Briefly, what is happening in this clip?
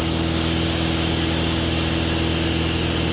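Light aircraft's piston engine and propeller at high power, heard from inside the cockpit of a Vans RV during the takeoff roll and climb-out.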